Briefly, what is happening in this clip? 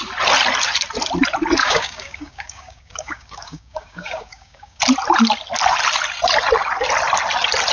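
Canoe paddle strokes in lake water.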